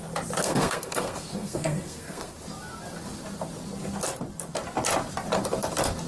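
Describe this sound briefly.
Stiga rod table hockey game in play: the rods being pushed, pulled and spun, plastic players clacking on the puck and against each other, and the puck knocking off the boards, a fast, irregular clatter of clicks and knocks.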